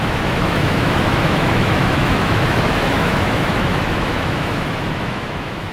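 A rushing hiss of noise with no tone or beat, swelling up and fading away near the end.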